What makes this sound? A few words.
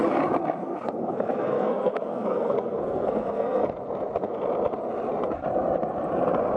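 wheels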